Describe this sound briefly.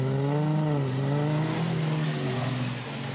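Vehicle engines revving under load as a Jeep Wrangler tows a full-size SUV out of a mud hole on a rope.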